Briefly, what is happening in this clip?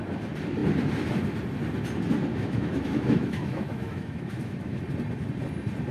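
Passenger express train running on the track.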